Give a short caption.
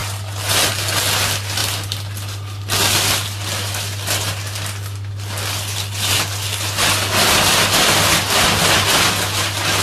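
Thin plastic rubbish bag being worked open by hand.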